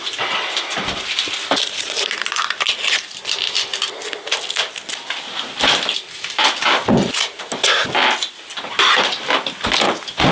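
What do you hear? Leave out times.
Irregular rustling, crinkling and tearing of small adhesive plaster wrappers being ripped open, with scattered clicks and light knocks.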